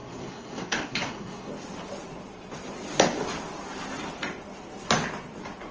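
Grey fabric duffle travel bags being handled and moved about on a table: a few sharp knocks, the loudest about three and five seconds in, with handling noise between them.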